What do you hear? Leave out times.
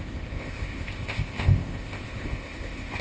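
Steady wind and water noise on deck of a boat lying at sea, with a few knocks as kayaks are handled against the boat's side.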